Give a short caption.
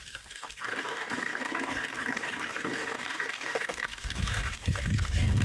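Thin jet of spring water spouting from a spout in a tree trunk and splashing onto hands and ground.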